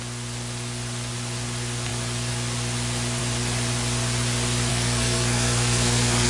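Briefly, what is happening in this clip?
Electrical hum with static hiss, steady in pitch and getting gradually louder throughout; no race-car engines can be heard.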